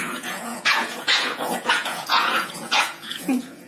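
Two puppies play-fighting, barking and growling in a quick run of short, loud bursts that die away shortly before the end.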